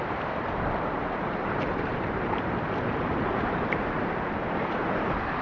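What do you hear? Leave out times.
Sea waves washing and breaking over a rocky reef, a steady rushing noise with wind buffeting the microphone.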